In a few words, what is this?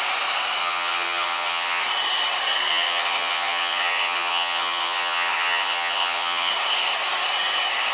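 hair dryer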